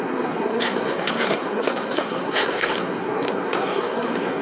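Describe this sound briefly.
A plastic fork scoops and scrapes food in an aluminium foil takeaway tray, making the foil crinkle and crackle. The crackling comes in several bursts.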